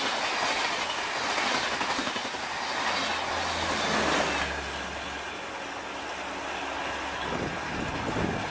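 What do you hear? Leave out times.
Electric-hauled express passenger train passing close by at speed: a dense, steady rush of noise with the wheels clattering over the rail joints.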